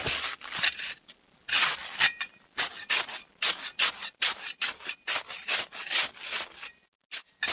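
Small camp shovel digging and scraping into crusted snow: a quick run of short, crisp crunching scrapes, several a second, with a brief pause near the end.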